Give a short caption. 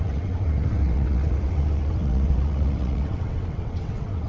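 Semi-truck diesel engine idling with a steady low rumble.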